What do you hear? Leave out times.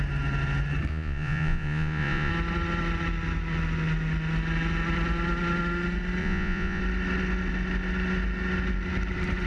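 Two-stroke Vortex ROK kart engine at racing speed, heard on board: the note drops as the kart brakes into corners and climbs again on the exits.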